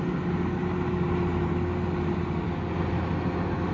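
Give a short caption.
Kubota DC-93 combine harvester running as it cuts rice.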